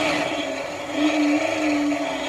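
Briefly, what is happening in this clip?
Electric drive motors of a scratch-built RC bulldozer turning its roller chains and gear sprockets: a few short blips.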